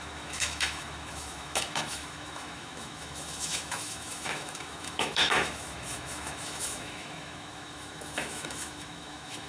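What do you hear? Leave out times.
Sheets of paper and card being handled: scattered crisp rustles and snaps as paper is picked up, bent and set down.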